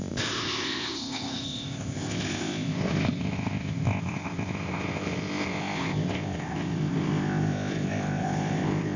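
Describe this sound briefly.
Several 150–160 cc single-cylinder four-stroke pit bike engines racing on a dirt track, their pitch rising and falling over and over as the riders open and close the throttle.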